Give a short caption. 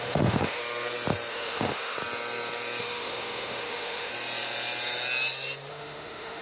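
A power tool working wood: a steady motor hum under a rough rubbing, grinding sound.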